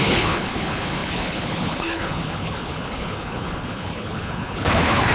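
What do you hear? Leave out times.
Rain and road traffic on a waterlogged street, heard as a steady noise.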